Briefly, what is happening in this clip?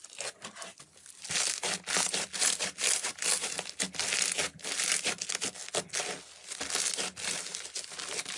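Slime being stretched, squeezed and kneaded by hand, giving dense crackling and popping.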